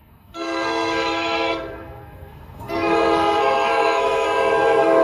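Air horn of an NJ Transit Multilevel cab control car leading an approaching push-pull train, sounding a steady multi-note chord: a short blast, then a longer blast of about two and a half seconds.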